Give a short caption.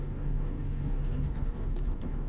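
Bobcat E42 mini excavator's diesel engine running steadily at working throttle (set at about 1880 rpm), heard from inside the cab as an even low drone.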